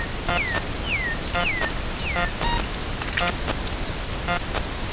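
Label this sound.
bird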